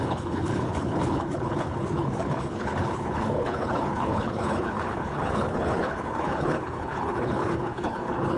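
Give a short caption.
1913 Aveling & Porter steam roller running along the road with a rapid, steady mechanical clatter.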